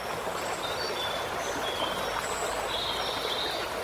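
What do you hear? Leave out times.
Steady rush of running water, with short, high bird chirps, some sliding downward, scattered throughout.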